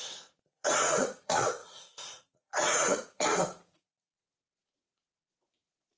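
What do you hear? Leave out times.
A man coughing hard after a hit of smoke.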